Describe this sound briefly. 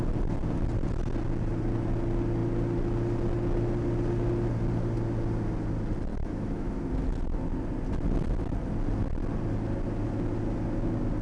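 Car engine and tyre noise heard from inside the cabin while driving, a steady drone.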